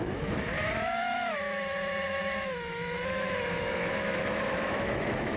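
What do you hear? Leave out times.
FPV quadcopter's electric motors and propellers whining. The pitch rises and falls with the throttle.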